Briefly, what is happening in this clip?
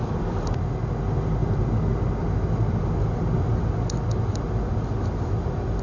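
Steady low road and engine rumble inside the cabin of a Kia Seltos while driving, with a couple of brief faint clicks.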